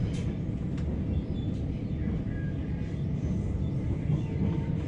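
A c2c electric commuter train running at speed, heard from inside the carriage: a steady low rumble of wheels on the rails, with a couple of faint clicks at the start.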